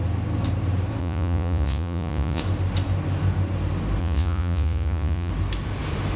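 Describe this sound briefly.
Heavy underground mining machinery running with a steady low drone.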